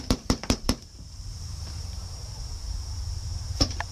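Paintball marker shots: a rapid string of about six sharp pops in the first second, then two more in quick succession near the end.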